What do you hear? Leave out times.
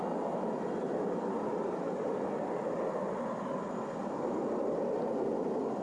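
Jet noise from an F-4G Phantom II's two J79 turbojets as it climbs away after takeoff: a steady rushing noise with slight swells.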